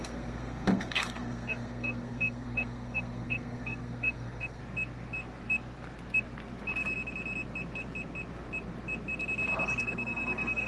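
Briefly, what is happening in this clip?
Aneng PN107 clamp meter's non-contact voltage detector beeping: a few scattered short high beeps.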